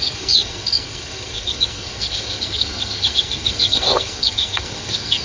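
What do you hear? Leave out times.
Chicks peeping continually in quick, high little cheeps, with a few faint clicks among them.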